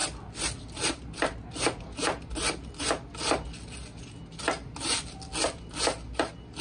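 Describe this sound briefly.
Large kitchen knife shredding cabbage on a wooden cutting board.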